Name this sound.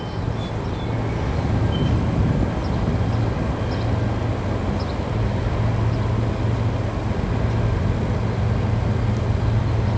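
diesel locomotive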